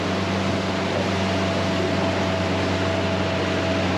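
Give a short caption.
Honda 135 four-stroke outboard motor running steadily with the boat under way, a constant hum with a thin higher whine over a rush of wind and water from the wake.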